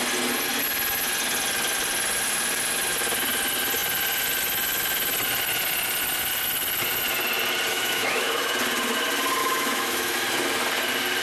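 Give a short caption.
Porter-Cable cordless drill driving a hole saw through the metal lid of an ammo box.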